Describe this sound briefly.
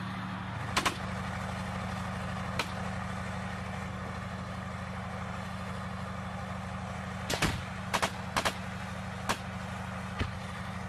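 Tank engine running steadily close by, with scattered gunshots.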